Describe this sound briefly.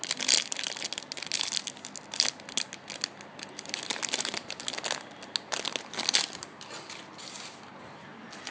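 Clear plastic bag crinkling irregularly as hands squeeze and turn a foam squishy toy sealed inside it.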